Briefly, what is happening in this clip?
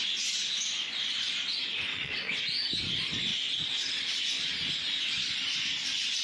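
A flock of budgerigars chattering, with many birds warbling and chirping at once in a dense, unbroken stream.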